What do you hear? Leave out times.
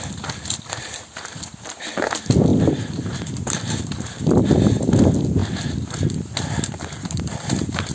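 Footsteps crunching on a gravel track, a steady run of short crunches, with bursts of low rumble.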